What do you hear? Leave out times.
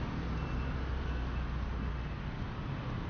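Street traffic noise.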